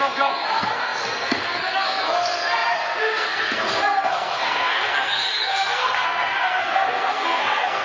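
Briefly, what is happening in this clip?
Live gym sound of a basketball game: a basketball bouncing on a hardwood court amid constant indistinct voices of players and spectators, echoing in a large hall.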